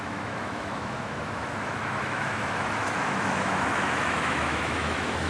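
Engine noise of a low-flying aircraft passing overhead: a steady rushing noise over a low hum, growing louder throughout.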